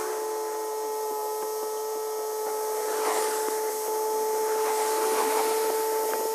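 Distant Yanmar F195 compact tractor tilling a rice field: a steady engine drone that rises slightly in pitch and loudness as it draws nearer, with a few faint clicks.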